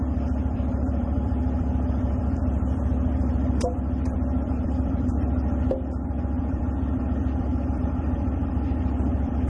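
Leopard bridge-laying tank's diesel engine running steadily as it lays its bridge, with two sharp metallic knocks about three and a half and five and a half seconds in. Near the end the sound turns louder and noisier, to the rumble of a tank's tracks and roadwheels rolling.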